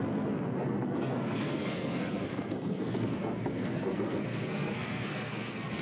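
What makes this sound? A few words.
oil well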